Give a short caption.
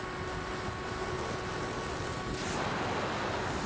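Electric motor and propeller of a Firstar 2000 FPV plane, heard through its onboard camera in flight, running at a steady whine with wind rushing over the airframe.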